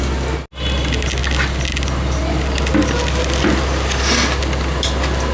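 Light, scattered clinks of bangles and small clicks of fingers on a plastic plate as someone eats rice by hand, over a steady low hum. The sound cuts out briefly under half a second in.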